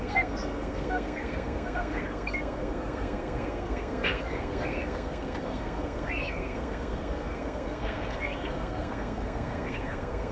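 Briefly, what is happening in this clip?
Many short bird calls and chirps scattered throughout, faint, over a steady low hum and rumble.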